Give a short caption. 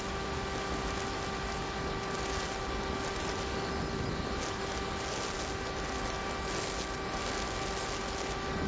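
Firstar 2000 RC motor glider's propeller motor running, heard from the onboard camera under a steady rush of airflow.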